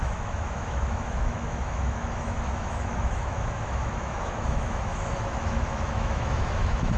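Outdoor background noise: a steady low rumble and hiss with a faint steady hum, and one sharp click right at the start.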